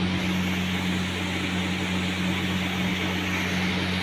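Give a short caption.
Steady hum of an electric fan running, a low motor drone under an even rush of air.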